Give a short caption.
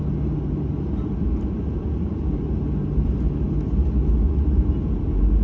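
Jet airliner's engines and cabin noise heard from inside the cabin while the plane taxis: a steady rumble with a pulsing hum.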